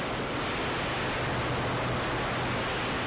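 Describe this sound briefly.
Motor and propeller of a Wilga model aircraft heard through its onboard camera: a loud, distorted rushing noise with a steady hum.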